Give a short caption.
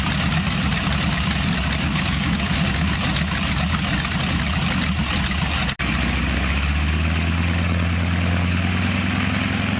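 Boeing Stearman biplane's radial engine idling on the ground, propeller turning.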